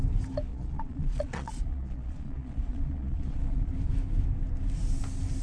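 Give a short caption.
Renault Rafale E-Tech full-hybrid SUV driving, heard from inside the cabin: a steady low road and tyre rumble with a faint steady hum.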